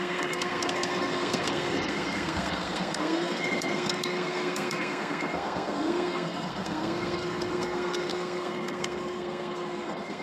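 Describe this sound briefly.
Wheels of a G scale model train rolling along the track, heard from a car in the train: a steady rumble with scattered clicks at the rail joints.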